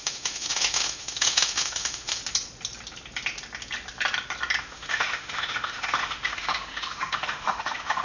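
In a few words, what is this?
cooking spray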